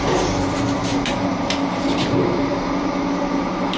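Steady hum inside a Kone EcoDisc elevator cab while the doors stand open, broken by a few sharp clicks spaced irregularly, likely from the door-close button being pressed before it takes effect.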